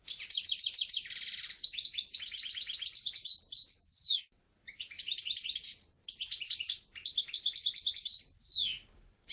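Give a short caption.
European goldfinch singing.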